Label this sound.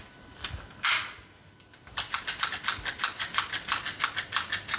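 speed loader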